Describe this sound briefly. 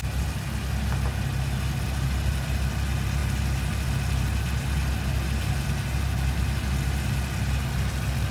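Onions and sheep tripe frying in a pot over very high heat: a steady sizzle over a low hum.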